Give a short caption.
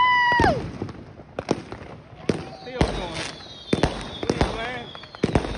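Aerial fireworks going off in quick succession, with many sharp bangs and crackles overlapping throughout.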